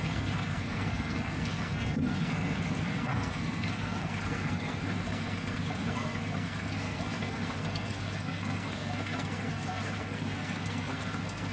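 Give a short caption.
Water trickling steadily through a mud crab fattening tank, over a steady low hum.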